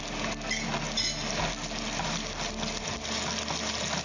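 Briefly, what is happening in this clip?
Chopped serrano peppers, garlic and cumin seeds sizzling steadily in hot oil in a small frying pan as they are sautéed and stirred with a silicone spatula.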